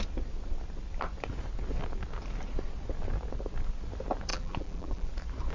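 Close-miked mouth sounds of a person eating soft cream cake: scattered small wet clicks and smacks as it is chewed.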